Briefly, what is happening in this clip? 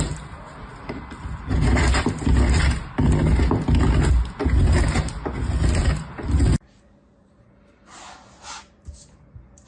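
Soap being grated on a metal box grater.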